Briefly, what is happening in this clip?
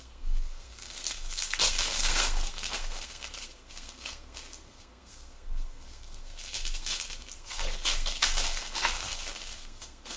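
Trading-card pack wrappers being torn open and crinkled in the hands, in several bursts of rustling with short lulls between them.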